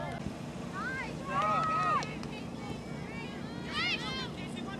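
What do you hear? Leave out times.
Soccer spectators shouting from the sideline.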